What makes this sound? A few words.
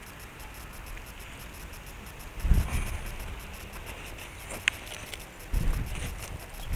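rooster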